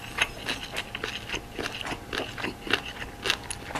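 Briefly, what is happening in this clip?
Close-miked ASMR eating of malatang.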